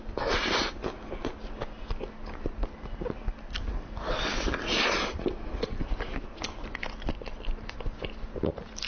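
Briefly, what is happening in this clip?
Close-miked biting and chewing of soft chocolate-coated cake: many small wet mouth clicks and smacks.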